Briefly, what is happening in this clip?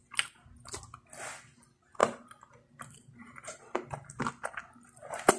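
Close-miked chewing and wet mouth sounds of someone eating saucy pork curry and rice: irregular smacks and clicks throughout.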